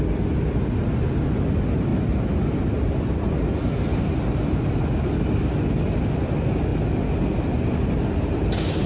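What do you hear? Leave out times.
Steady, loud low rumbling background noise.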